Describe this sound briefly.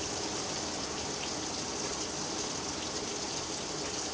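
Steady, hard rain falling and running off during a severe thunderstorm, an even hiss with scattered drop ticks. A faint low hum sits underneath.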